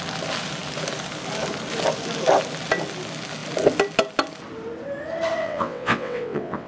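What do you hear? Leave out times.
Potatoes, ham and onion frying in a pan, sizzling steadily while being stirred with chopsticks.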